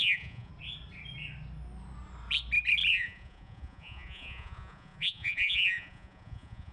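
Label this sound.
bulbul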